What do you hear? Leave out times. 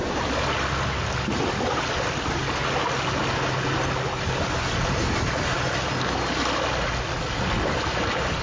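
Calm, shallow seawater lapping gently at a sandy beach.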